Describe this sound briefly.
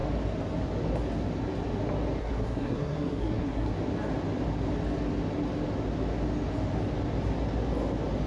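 Steady low rumble with a faint constant hum: the idling engines of a Boeing wide-body twin-jet as it taxis slowly in to the gate.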